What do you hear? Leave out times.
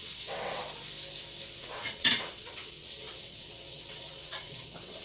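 Food sizzling steadily on a grill.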